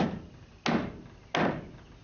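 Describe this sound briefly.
A hammer nailing vertical wooden board siding.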